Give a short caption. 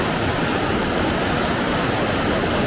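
Steady rush of running water: a fast mountain stream flowing without let-up.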